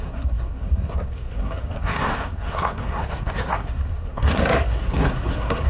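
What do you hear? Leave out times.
Scattered rustling and light knocks of people clambering over rock and handling a bat hand net in a cave.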